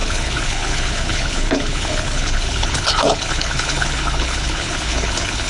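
Hilsa fish curry gravy boiling in a kadai, bubbling steadily, with two sharp clicks about one and a half and two and a half seconds in, the second the louder.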